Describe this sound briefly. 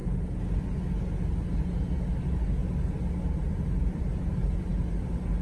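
A car idling at a standstill, heard from inside the cabin: a steady low engine rumble and hum.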